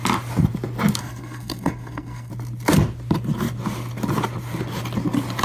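A box being worked open by hand: scattered tearing, crinkling and scraping of packaging, with two sharp, louder snaps, one about two and a half seconds in and one near the end as it comes open.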